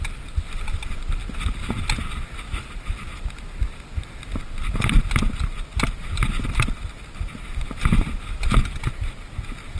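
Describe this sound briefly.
GT Chucker XS1 mountain bike ridden fast down a dirt forest trail: tyres rumbling over the ground and wind rushing on the microphone, with frequent knocks and rattles of the bike over bumps.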